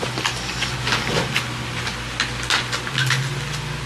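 Scattered light clicks and small rustles of hands handling a small grow-a-dinosaur toy capsule and its packaging.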